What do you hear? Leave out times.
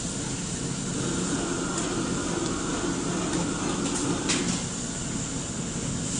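Restaurant wok station: a steady roar from the gas wok burners and extraction hood fan, with a few sharp metal clanks of pans or utensils.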